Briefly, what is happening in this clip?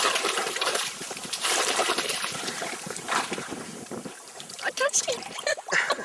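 Sea water splashing and lapping against the side of a boat, with scattered small splashes.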